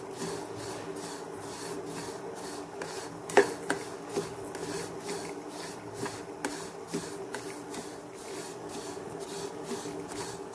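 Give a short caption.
Black sesame seeds being stirred while they dry-roast in a pan.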